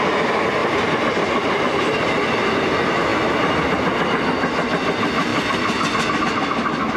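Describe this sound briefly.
Container wagons of an intermodal freight train rolling past close by, a steady wheel-on-rail rumble and clatter with a high ringing.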